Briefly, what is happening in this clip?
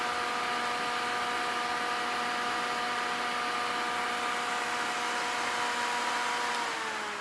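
A click as the fan relay switches on when the heated 185-degree temperature switch closes.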